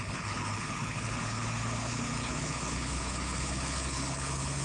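Pickup truck engine and road noise heard from inside the cab while driving, the truck holding in gear on a freshly installed manual transmission. The engine note strengthens and rises a little about two thirds of the way in.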